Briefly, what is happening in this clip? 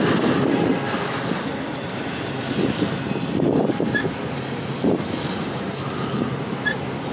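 Double-stack intermodal well cars of a freight train rolling past, a steady rumble and clatter of steel wheels on rail.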